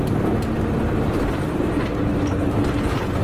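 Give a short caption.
Interior running sound of a 1998 Mitsubishi Fuso Aero Midi MK (KC-MK219JVF) city bus under way: steady diesel engine drone with road and body noise and scattered rattles and clicks.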